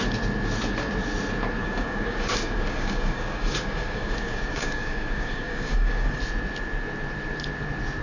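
Light, scattered clicks of metal tweezers working on the parts inside an opened iPhone 6 Plus, the sharpest about two and a half seconds in, with a dull thump about six seconds in. Under them runs a steady high-pitched whine and a low hum.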